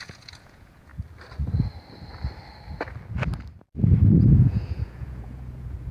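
Irregular low rumbling bursts of noise on a handheld camera's microphone outdoors, loudest for about a second just after a brief dropout near the middle.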